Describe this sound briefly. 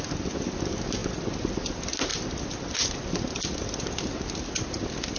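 Campfire crackling: irregular sharp pops and snaps over a soft steady hiss, a few snaps much louder than the rest.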